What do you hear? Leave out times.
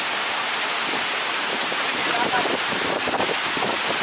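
Heavy wind-driven rainstorm: rain lashing the thatched roof and bamboo slat floor of an open hut as a loud, steady hiss, with wind buffeting the microphone.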